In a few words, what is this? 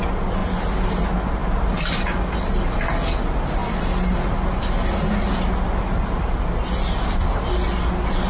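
spray can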